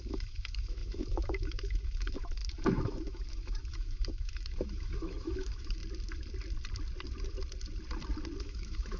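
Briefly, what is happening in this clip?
Water gurgling and sloshing over a steady deep rumble, with scattered sharp clicks throughout.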